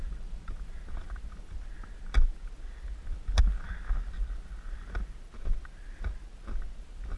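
Skis sliding slowly through churned snow with a soft scraping hiss, broken by irregular sharp clicks and knocks of poles and ski gear, the loudest about two and a half and three and a half seconds in.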